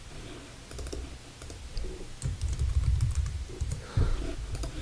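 Typing on a computer keyboard: faint, irregular key clicks as a word is typed.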